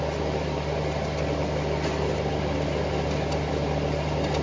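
Steady low hum with a few faint, short scrapes from a stainless-steel Mora Companion knife shaving curls off the edge of a softwood board.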